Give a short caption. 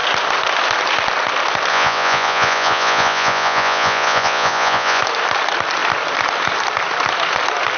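Sustained applause from a hall crowd, many hands clapping steadily, in answer to a near-unanimous vote result.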